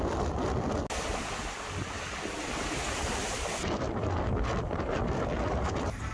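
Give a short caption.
Wind rushing over the microphone with road rumble from a moving vehicle, a loud, steady rushing noise.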